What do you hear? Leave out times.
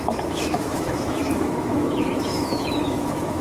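Northern tamandua sniffing and rustling through dry scrub as it searches for ants and termites.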